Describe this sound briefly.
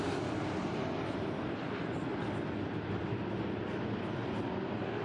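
Engines of a pack of IMCA dirt-track race cars running at racing speed, several cars at once, loud and continuous without a break.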